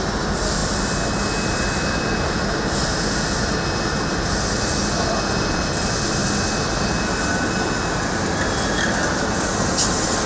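Steady factory machinery noise from an egg-handling line, with a high hiss that switches on and off every second or two.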